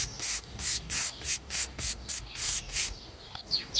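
A bristle paintbrush stroking oil onto the wooden slats of a teak garden bench: a quick, even run of swishing strokes, about three a second, that stops about three seconds in. A bird chirps near the end.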